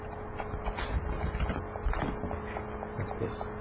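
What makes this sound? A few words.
keyboard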